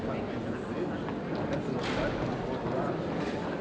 Südviertel, Essen, Deutschland - essen, museum folkwang, foyer
Im Foyer des Museum Folkwang. Der Klang der Stimmen von Museumsbesuchern an der Informationstheke, Schritte, das Verschliessen von Schliesfächern, das Öffnen und Schliessen der Infothekentür, der Hall in der hohen reflektiven Architektur.
Inside the foyer of the museum folkwang.
Projekt - Stadtklang//: Hörorte - topographic field recordings and social ambiences